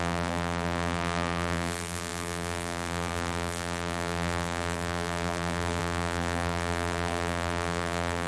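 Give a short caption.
Truck wash spray jets hissing steadily against a Mack dump truck, with the truck's diesel engine running underneath as a low steady hum.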